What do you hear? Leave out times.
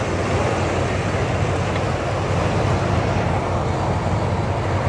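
Bakhsish 930 combine harvester running while cutting wheat: a steady engine drone mixed with the noise of the header and threshing machinery.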